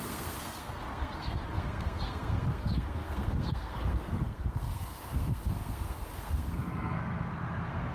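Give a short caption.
Rolling and wind noise from a camera moving along with a bicycle on a paved path.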